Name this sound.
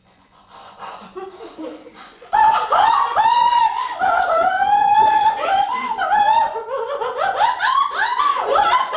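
woman's voice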